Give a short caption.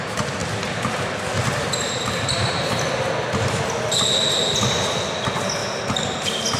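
Indoor futsal game on a hard court: sneakers squeak sharply on the floor many times, among knocks of the ball and players' voices echoing in the hall.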